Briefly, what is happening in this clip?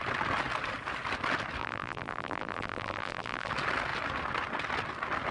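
Steady rushing wind and road noise on the camera microphone of a Yamaha Lexi scooter riding at speed along a highway.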